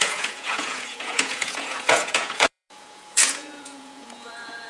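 A whisk clattering against a plastic mixing bowl in quick, uneven taps. The taps stop abruptly under three seconds in, followed by one louder knock and then quieter background.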